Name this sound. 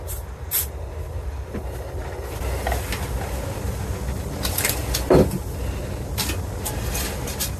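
spray can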